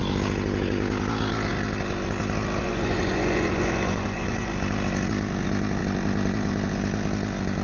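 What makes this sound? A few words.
chainsaw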